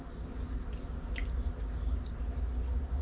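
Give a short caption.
Melted paraffin wax being poured onto grape jelly in a glass jar: faint scattered drips and small taps over a steady low hum.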